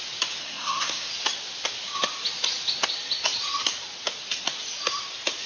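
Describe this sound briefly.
Small hand hoe chopping into dry forest soil.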